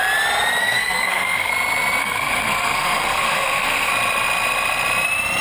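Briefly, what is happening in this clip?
Align T-Rex 550 electric RC helicopter heard from its own frame.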